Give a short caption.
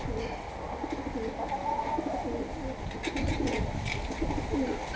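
Pigeons cooing in a low, continuous murmur.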